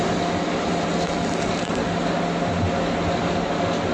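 Steady low electrical hum and hiss of room tone, with a couple of faint clicks about one and a half seconds in and just before the two-second mark.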